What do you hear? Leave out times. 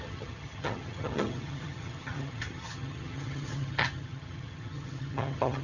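Screwdriver turning out the screws of an arc welding machine's metal casing: short scrapes and several sharp metallic clicks as the tool works the screws, over a steady low hum.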